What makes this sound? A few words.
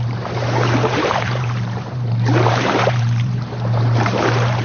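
sea waves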